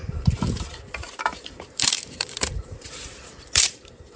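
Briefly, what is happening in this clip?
Thin wooden sticks being handled and knocked together: irregular sharp clacks.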